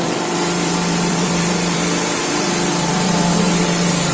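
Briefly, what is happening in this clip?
Blast furnace taphole machine running in the cast house.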